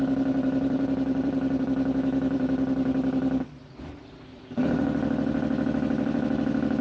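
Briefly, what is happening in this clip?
Semi truck's diesel engine heard from inside the cab, a loud steady drone as it pulls in gear.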